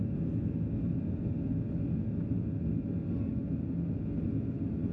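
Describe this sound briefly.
Cabin noise of a Boeing 737-800 climbing after takeoff, heard from a seat over the wing: the CFM56-7B turbofan engines' steady rumble with a few steady humming tones above it.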